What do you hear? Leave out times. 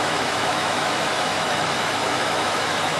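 Henry vacuum cleaner motor running steadily with an even rushing whine.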